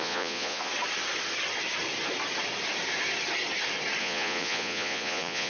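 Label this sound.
steam train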